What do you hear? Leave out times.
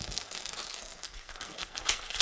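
Trading-card pack wrappers crinkling and tearing as packs are ripped open, with the cards rustling as they are handled: an irregular string of sharp crackles and rustles.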